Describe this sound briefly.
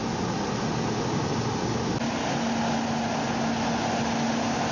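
Steady mechanical hum from a parked Kyushu Shinkansen 800 Series trainset's on-board equipment: a low steady tone that grows stronger and weaker, over an even rushing noise.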